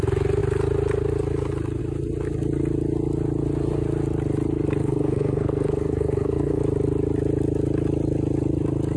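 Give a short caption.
Honda TRX250EX quad's single-cylinder four-stroke engine running under way.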